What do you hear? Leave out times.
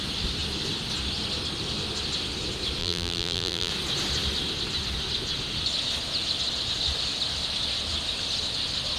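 Outdoor ambience: a steady high-pitched hiss.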